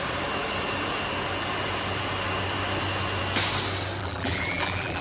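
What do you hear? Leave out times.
Automatic ceramic-roller cleaning robot running: a steady high motor whine and low hum over the rubbing noise of its rotating cleaning head on the ceramic furnace rollers.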